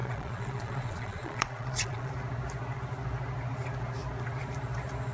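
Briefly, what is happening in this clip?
Steady low hum and hiss.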